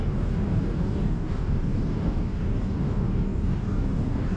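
Steady low rumble of jet airliner cabin noise aboard a Boeing 787-9, with one faint click just after the start.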